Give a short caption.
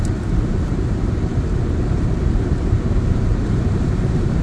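Car driving on a wet road, heard from inside the cabin: a steady low rumble of engine and tyres, with a few faint clicks.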